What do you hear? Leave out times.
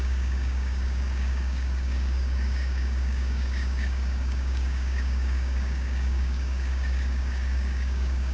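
A steady low hum, with faint motor whirring and a few light ticks from the self-balancing robot as its wheel motors hold its balance and its servos turn its camera head.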